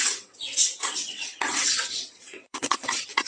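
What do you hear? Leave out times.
Metal spoon stirring chicken pieces in marinade around a stainless steel bowl, with irregular scrapes and clinks of spoon against bowl.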